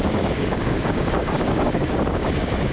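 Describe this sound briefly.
Motorcycle on the move: the engine's steady drone buried in heavy wind rush over the microphone.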